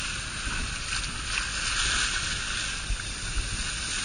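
Steady rush of wind and water from a boat under way at sea, with a low, uneven rumble underneath and no engine or voice standing out.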